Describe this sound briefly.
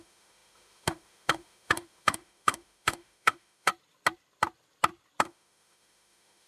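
Repeated sharp strikes on wood: a few scattered knocks.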